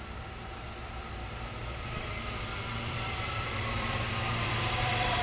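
SEPTA Silverliner IV electric multiple-unit commuter train approaching and pulling in along the platform, growing steadily louder as it nears. A low hum runs under it, and a whine falls in pitch near the end.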